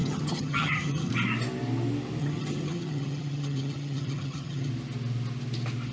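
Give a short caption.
Metal parts clinking as a washer and the front variator pulley are fitted onto the crankshaft of a Vespa Sprint 125's CVT drive.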